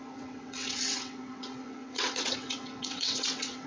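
Album packaging being handled: a soft rustle about a second in, then from about halfway a quick run of sharp, irregular crinkles and clicks. A faint steady hum lies underneath.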